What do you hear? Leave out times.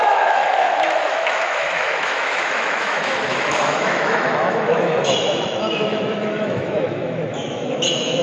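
Badminton rally: repeated sharp racket strikes on the shuttlecock, echoing in a large sports hall, mixed with players' and spectators' voices.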